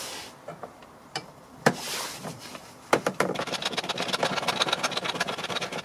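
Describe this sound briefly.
Handling of a metal fold-down MOLLE panel against the rear door's plastic trim. There are clicks and knocks.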